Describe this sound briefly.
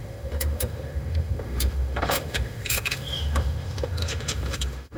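12 mm socket wrench loosening intake manifold nuts: scattered, irregular metallic clicks and clinks over a faint low hum.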